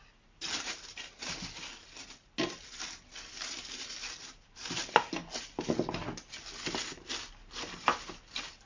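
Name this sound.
dry leaves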